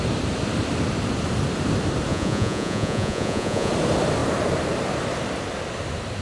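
Heavy shore-break surf: big waves breaking and whitewater rushing up the sand in a loud, steady wash that swells about halfway through and then eases.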